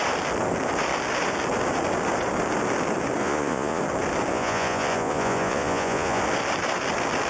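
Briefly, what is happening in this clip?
Loud, steady rush of air over the onboard camera's microphone on an FPV Raptor RC plane in flight.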